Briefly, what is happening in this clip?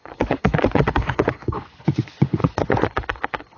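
Typing on a computer keyboard: quick, irregular runs of clicking keystrokes with a few short pauses.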